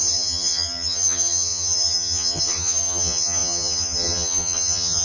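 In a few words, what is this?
insects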